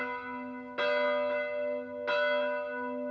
Ven. de la Geôle, Sauveterre-la-Lémance, France - Bells at 12.00 – Cloches de midi.
Insectes, oiseaux (hirondelles et pigeons) voitures distantes, cloches.
Insects, birds (sparrows and pigeons) distant cars, bells.
Tech Note : SP-TFB-2 binaural microphones → Sony PCM-M10, listen with headphones.